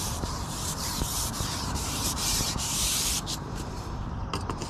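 Fabric rubbing and brushing against the camera's microphone: a rough scraping noise for the first three seconds or so, then a few light knocks.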